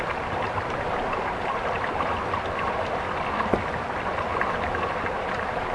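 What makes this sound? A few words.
stream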